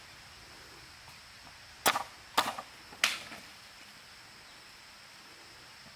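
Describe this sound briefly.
Chopping strikes on wood, a few sharp blows at a time with short pauses between the groups.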